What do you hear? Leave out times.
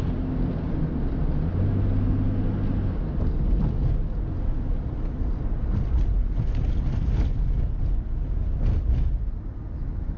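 A car being driven.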